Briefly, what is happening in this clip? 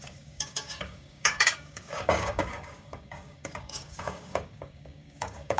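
A metal utensil knocking, scraping and clinking against a cooking pot while a pork roast is turned in it, in scattered clusters of sharp clicks.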